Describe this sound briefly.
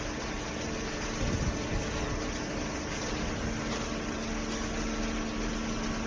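Hydraulic carton baler and its feed conveyor running: a steady machine hum and rush.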